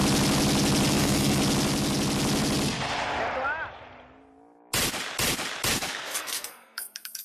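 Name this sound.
motorcycle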